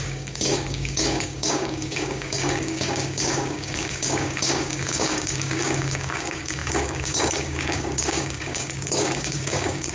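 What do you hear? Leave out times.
A perforated metal ladle scraping and clinking against a steel kadhai while stirring pieces of edible gum (gond) frying in ghee, with a faint sizzle underneath.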